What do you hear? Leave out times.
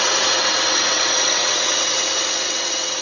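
Electric sander running steadily as it sands dried filler on a wall, a constant motor whine over the noise of the pad on the surface.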